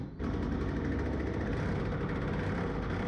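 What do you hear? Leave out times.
Cordless impact wrench hammering on a cab mount bolt under a vehicle.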